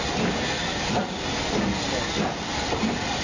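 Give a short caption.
BR Standard Class 5 4-6-0 steam locomotive 73096 pulling a train away, heard from the train.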